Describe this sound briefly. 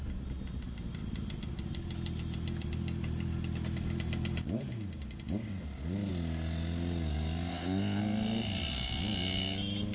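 Honda CBR650R's inline-four engine through an aftermarket IXIL full-system exhaust, heard from the rider's seat while under way. The pitch climbs as the bike accelerates and drops as the throttle closes, several times over.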